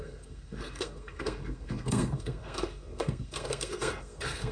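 Allen key tightening the set screw at the joint of a Huanuo HNDS6 gas-spring monitor arm: faint scattered metal clicks and ticks, with one sharper click about two seconds in.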